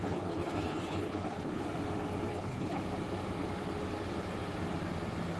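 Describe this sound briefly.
GAM mini combine harvester at work cutting and threshing standing paddy: its four-cylinder engine runs steadily under load with the constant clatter of the machine.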